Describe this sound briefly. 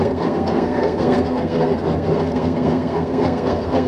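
Haul rope of a six-seat detachable gondola running over a line tower's sheaves: a steady mechanical hum with several held tones and faint ticking.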